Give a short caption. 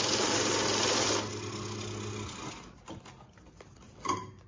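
Electric banknote counting machine whirring steadily as it feeds a stack of $100 bills through.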